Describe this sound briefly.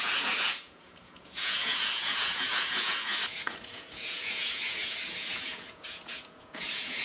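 400-grit sandpaper rubbed back and forth by hand over a wet plastic headlight lens: wet sanding off the oxidation. A steady scratchy scrubbing in several stretches.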